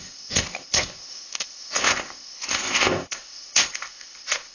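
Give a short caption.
Tool strikes on bamboo.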